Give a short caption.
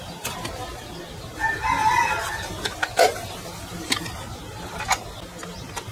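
Small electric motor of a Mini DV tape rewinder whining steadily as it spins the tape.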